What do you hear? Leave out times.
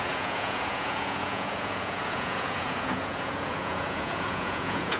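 Diesel engines of heavy earthmoving machinery running steadily with a continuous low hum.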